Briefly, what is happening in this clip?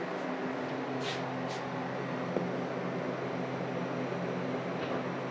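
Scarborough RT ICTS Mark I train heard from on board.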